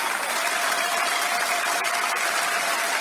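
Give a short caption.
A large hall audience applauding.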